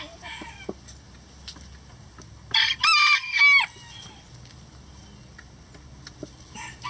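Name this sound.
rooster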